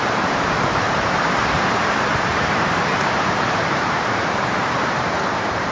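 Wind blowing through pine trees: a steady rushing hiss that holds at a constant level.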